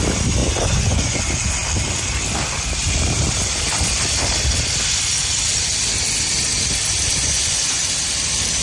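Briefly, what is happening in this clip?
Several battery-powered JAKKS Pacific PowerTrains toy diesel locomotives running on plastic track, giving a steady whirring hiss from their small motors and wheels.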